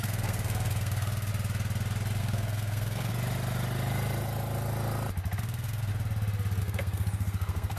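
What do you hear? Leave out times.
Suzuki Eiger 400 4x4 ATV's single-cylinder four-stroke engine running as the quad is ridden off: it revs up in repeated rising pulls through the gears.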